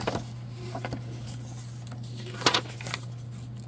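Pages of a graphic novel being turned and handled: a few short paper rustles and light taps, the loudest about two and a half seconds in, over a steady low hum.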